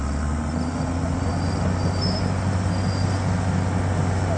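2005 Cat D5N LGP crawler dozer's diesel engine running steadily under load as the dozer drives forward, pushing a pile of dirt with its blade.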